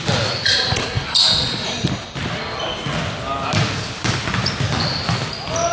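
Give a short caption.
Basketballs bouncing on a hardwood gym floor in sharp, repeated knocks.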